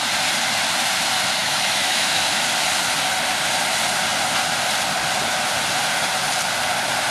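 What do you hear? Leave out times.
Claas Lexion 8700 combine harvester running steadily while cutting grain maize and unloading through its spout, with a tractor engine alongside: a steady machinery drone with a high whine.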